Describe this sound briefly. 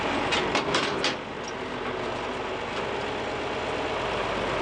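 Diesel engine of a John Deere farm tractor running steadily.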